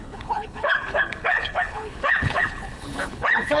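Search-and-rescue dog barking repeatedly at a hidden person, about one bark every half second to a second. This is its bark indication, confirming the find.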